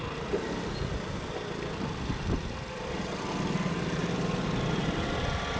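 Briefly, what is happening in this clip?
A 50 cc scooter engine running steadily while riding, under a heavy low rush of wind on the microphone.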